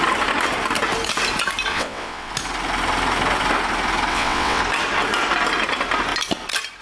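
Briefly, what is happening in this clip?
Clay roof tiles clinking, clattering and breaking as they are worked loose and dropped from an old tiled roof, many sharp knocks over a continuous rustling clatter. A steady low hum runs underneath.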